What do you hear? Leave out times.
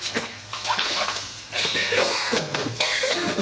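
People laughing hard in irregular, breathy bursts.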